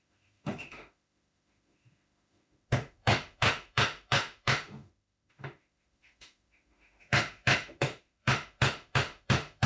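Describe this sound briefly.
Hand hammer driving nails into wooden trim board overhead.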